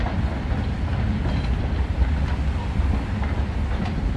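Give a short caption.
DR class 50.35 steam locomotive 50 3610 passing under steam, a steady low rumble of its exhaust and running gear on the rails, with a few faint clicks.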